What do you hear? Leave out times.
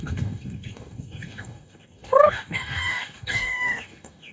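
Flock of native chickens clucking.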